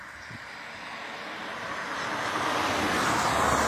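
A passing vehicle, its noise swelling steadily louder and peaking near the end.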